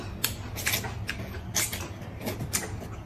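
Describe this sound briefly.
Eating sounds: noodles slurped from a soup bowl, with chopsticks clicking against bowls and dishes.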